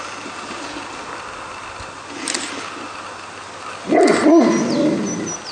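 A dog barks twice in quick succession about three and a half seconds in.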